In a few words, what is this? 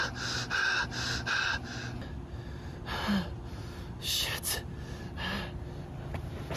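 breathing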